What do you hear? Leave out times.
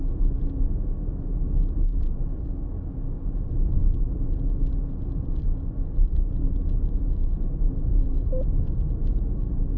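Road noise of a car driving, heard inside the cabin: a steady low rumble of tyres and engine.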